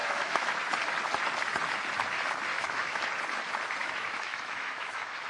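Audience applauding steadily, a dense patter of many hands clapping that slowly dies down toward the end. A whistle falls away just at the start.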